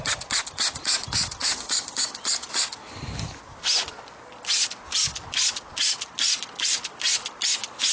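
Hand trigger spray bottle squirting a liquid dressing over an engine bay in quick repeated sprays, about three to four a second, with a brief pause about two and a half seconds in.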